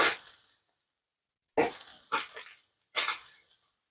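Salmon fillets frying in hot butter in a non-stick pan, sizzling and spitting in a few short bursts.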